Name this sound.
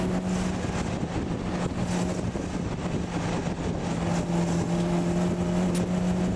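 car engine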